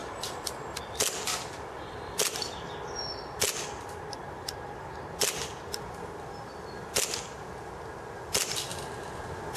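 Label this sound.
airsoft pistol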